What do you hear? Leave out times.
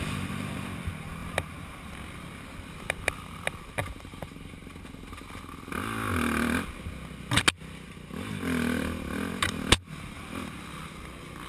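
Dirt bike engine revving up and down again and again as the rider works through the gears on a rough trail.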